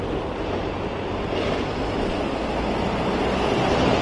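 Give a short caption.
Busy city-street traffic noise, with a double-decker bus running close by. The noise swells as the bus passes.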